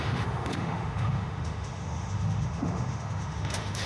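A wedge striking a golf ball on a short pitch shot: one sharp click about three-quarters of a second in, over faint outdoor ambience. A quick, even run of faint high ticks follows in the middle.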